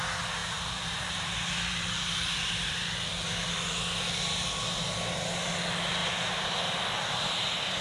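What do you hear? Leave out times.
Twin turbofan engines of a Bombardier Global 6000 business jet running at low power as it taxis and lines up, a steady jet whine with several held tones.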